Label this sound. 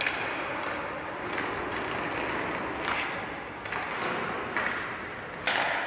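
ice skates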